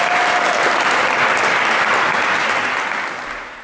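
Audience applauding, a dense patter of many hands clapping, fading out over the last second.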